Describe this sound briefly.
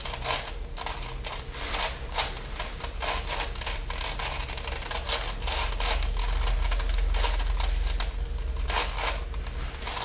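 Plastic Rubik's-style puzzle cube being turned by hand: a dense, irregular run of clicking and clacking as the layers are twisted, over a steady low hum.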